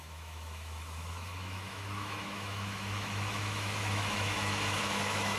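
Alstom AGC regional train approaching and passing on curved track: a steady low diesel engine hum growing louder as it nears, with wheel-on-rail noise building up over it.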